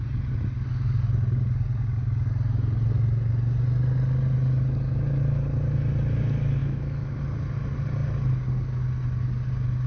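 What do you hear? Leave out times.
ATV engine running.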